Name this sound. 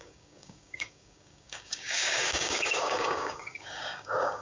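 duckling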